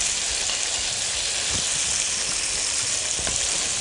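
Thick tomato slices frying in a pan of hot oil with garlic, peppers and vinegar, a steady sizzle.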